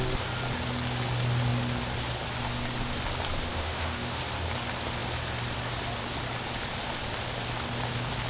Cra., Medellín, Antioquia, Colombia - Ambiente bloque 18 UdeM
Descripción: Bloque 18 de la Universidad de Medellín.
Sonido tónico: fuentes y pájaros cantando.
Señal sonora: personas riendo
Técnica: grabación con Zoom H6 y micrófono XY
Grupo: Luis Miguel Cartagena Blandón, María Alejandra Flórez Espinosa, María Alejandra Giraldo Pareja, Santiago Madera Villegas y Mariantonia Mejía Restrepo
Región Andina, Colombia, 24 September 2021